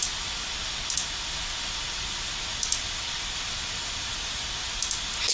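A few faint, separate computer mouse clicks against near silence, as desktop application windows are closed.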